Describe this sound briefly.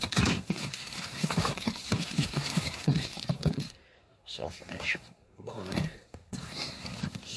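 Hand rummaging through a cardboard box of small packaged supplies. Cardboard boxes, plastic bottles and plastic bags rustle, crinkle and knock together in irregular bursts.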